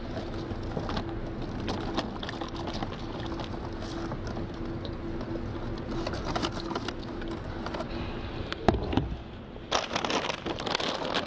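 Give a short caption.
Spoon clicking and scraping in a plastic food container of cereal, scattered small clicks over a faint steady hum.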